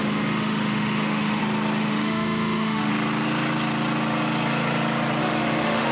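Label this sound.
truck engine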